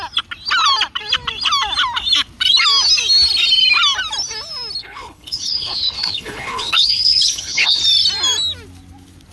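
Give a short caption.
A crowd of greylag geese and gulls calling, a dense run of short repeated calls with a few brief lulls.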